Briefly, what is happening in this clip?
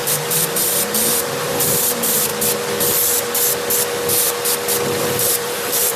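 Gravity-feed airbrush hissing in many short, quick bursts as the trigger is pressed and released while spraying paint, over a steady hum.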